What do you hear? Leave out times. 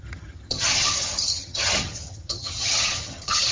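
Dry uncooked sticky rice grains rustling as a hand sweeps through them in a stainless steel bowl, sorting for debris.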